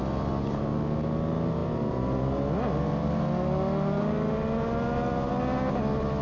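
125 cc single-cylinder motorcycle engines (KTM Duke 125 and Yamaha YZF-R125) accelerating hard, their pitch climbing steadily through the gears with upshifts about two and a half and five and a half seconds in.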